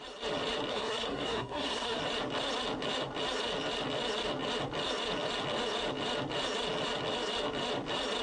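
1991 Iveco diesel engine being turned over by its starter motor without firing, starting suddenly and cranking slowly with a regular labouring dip about every 0.8 s: the battery is too weak to crank it fast.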